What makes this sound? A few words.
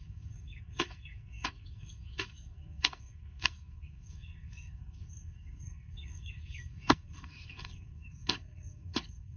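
hoe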